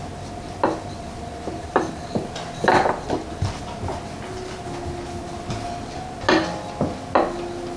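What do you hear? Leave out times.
Wooden rolling pin on a stone countertop as pastry dough is rolled out: scattered soft knocks and taps.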